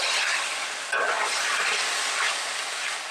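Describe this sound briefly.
Vegetables sizzling on a Blackstone flat-top griddle while a metal spatula scrapes and pushes them across the steel cooktop.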